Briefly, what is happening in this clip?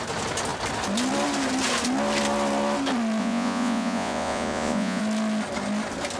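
Toyota Corolla GT 1600 rally car engine heard from inside the cabin, held at high, steady revs under full throttle. The revs drop and climb back several times as the car lifts and shifts, with short throttle blips in the later part.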